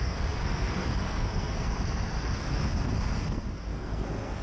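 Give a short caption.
Wind rushing over the camera microphone of a moving bicycle, mixed with the rumble of road traffic around it.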